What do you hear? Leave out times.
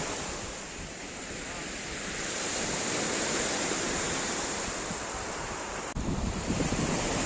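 Small sea waves breaking and washing up a pebble beach.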